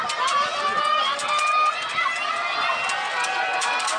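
Spectators at a track race shouting encouragement to the runners, several voices overlapping, with scattered sharp clicks.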